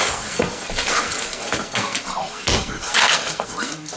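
Bodies scuffling and thumping on the floor during a home wrestling bout, with a sharp thump about two and a half seconds in.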